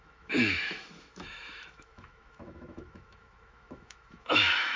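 A man grunting with effort twice, about half a second in and again near the end, each grunt falling in pitch, as he strains on a wrench to tighten a compression nut on a brass ball valve. Faint clicks come from the tools in between.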